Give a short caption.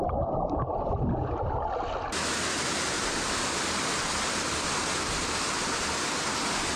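Waterfall water rushing over rock slabs and splashing into a pool, a steady noisy rush.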